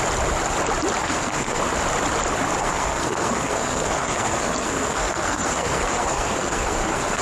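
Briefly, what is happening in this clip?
Steady rush of river water flowing past the wading angler.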